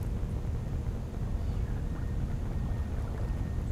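Steady low rumble of wind buffeting the microphone, with a hooked catfish splashing at the surface beside the boat.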